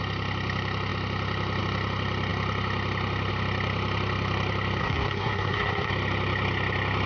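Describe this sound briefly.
Swaraj 735 FE tractor's three-cylinder diesel engine running steadily under load as it pulls a rotavator through the soil.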